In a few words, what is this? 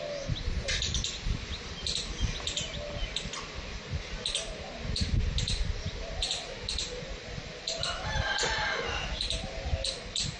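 squirrel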